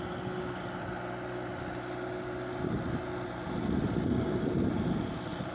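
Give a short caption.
Kubota M6040SU tractor's four-cylinder diesel engine running steadily under load as it pulls a cultivator through mud.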